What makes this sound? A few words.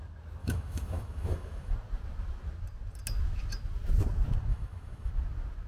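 clicks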